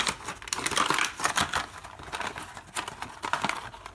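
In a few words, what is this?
plastic packaging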